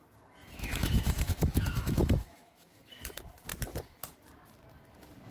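A cockatiel flapping its wings hard while held in the hand, struggling against the handling: a rapid flurry lasting about a second and a half, then a few scattered flaps and scuffs.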